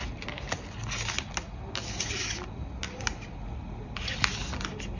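Tarot cards being drawn and laid down one on another: faint scattered clicks and a few short sliding swishes of card against card.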